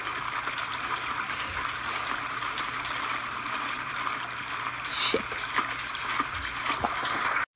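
Stream ambience: steady running water, with a few brief faint clicks a little over halfway through, cutting off suddenly at the end.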